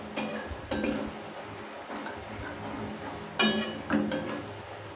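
Metal spatula scraping and clinking against a metal kadai while stirring an onion and spice masala, in a few separate strokes, the loudest about three and a half seconds in.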